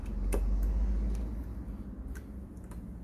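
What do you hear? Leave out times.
Scattered small clicks and taps as tweezers and fingertips work on a laptop's plastic top case and metal keyboard plate.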